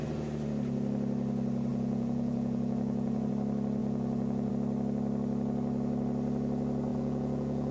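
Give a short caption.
Jeep Wrangler JKU's 3.6-litre V6 through a Pypes high-clearance cat-back exhaust.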